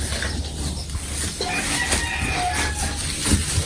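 A faint farm-animal call with a steady pitch, about two seconds in, over a steady low hum.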